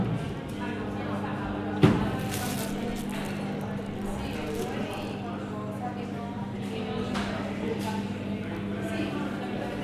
Calle Marx, Madrid, España - School cafeteria
It was recorded in the school cafeteria located between the Philosophy Faculty and the Education Faculty. It is a single room with a high celling located in the basement, so every sound rumbles with echo. We can hear groups of people talking, people putting their food in the microwaves, the actual microwaves working and their ringing when the countdown set is over.
Recorded with a Zoom H4n.